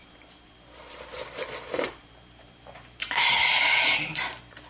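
A person eating ramen: a faint sip of broth, then a louder slurp of noodles and broth lasting about a second past the middle.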